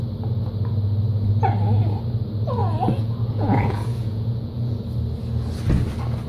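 A German Shepherd and a Treeing Walker Coonhound–Pit Bull mix growling steadily as they play-fight over a chew bone, with a few high whines around the middle and a single thump near the end.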